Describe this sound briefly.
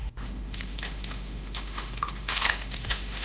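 A person chewing a dry, crumbly bud close to the microphone.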